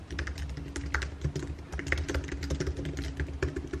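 Typing on a computer keyboard: quick, irregular key clicks, over a faint steady hum.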